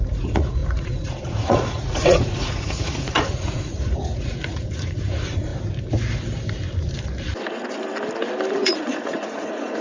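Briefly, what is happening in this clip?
Cookie dough being mixed by hand in a glass bowl.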